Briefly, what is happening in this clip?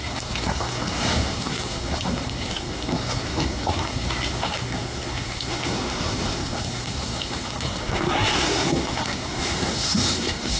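Bengal kittens eating dry food from a dish: faint crunching and small clicks throughout, with a few louder clicks now and then.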